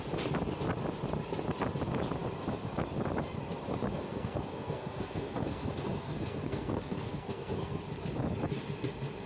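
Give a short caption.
Passenger train coach running at speed, heard from its open doorway: a steady rumble of wheels on rail with irregular clacks over the rail joints throughout.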